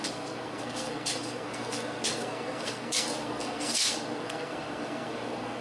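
A steel straightedge clicking and scraping against the FE Ford intake manifold as it is set across it to check for warp: a few short clicks, the loudest and longest scrape about four seconds in, over a steady background hum.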